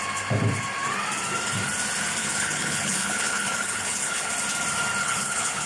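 Electric food processor motor running steadily, whipping cream with cold milk and sugar; its whine rises a little in pitch about one and a half seconds in. A low thump about half a second in.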